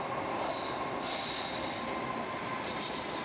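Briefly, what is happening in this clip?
Long container freight train running through at speed, its wheels rolling and clattering steadily over the rails.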